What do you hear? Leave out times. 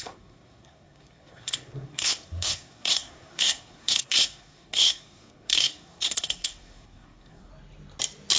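Hand socket ratchet clicking as a bolt is turned under the bonnet.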